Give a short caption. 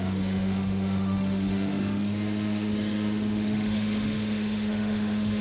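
Portable fire pump's engine running flat out with a loud, steady drone while it drives water through the hose lines.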